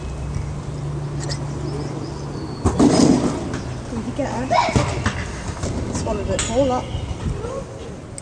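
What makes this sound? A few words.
voices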